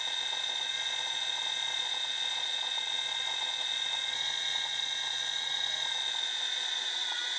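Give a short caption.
The Dumore 8226 sensitive drill press's high-speed brushed motor running with a steady high whine.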